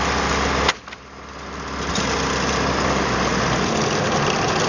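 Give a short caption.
Portable band sawmill's engine running steadily.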